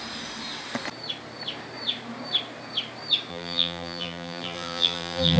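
A bird calling: a run of short, high, falling notes, about three a second, starting about half a second in and lasting some four seconds.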